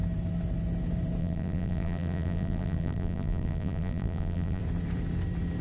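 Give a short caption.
Helicopter in flight heard from inside the cabin: a loud, steady engine and rotor drone with constant whining tones above it, unchanging throughout.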